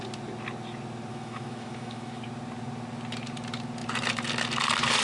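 Meitetsu μSky (2000 series) train heard from inside the car while running: a steady hum with faint clicks. About three seconds in, a rising clattering rush of noise builds and is loudest near the end.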